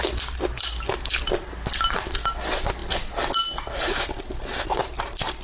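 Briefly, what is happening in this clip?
Close-up eating sounds: a person chewing and crunching pickled chicken feet, with a steady run of small wet crackles and crunches from the mouth.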